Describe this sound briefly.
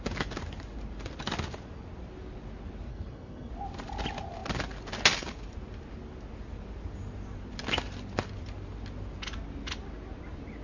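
Short bulbul calls, high chirps and lower notes.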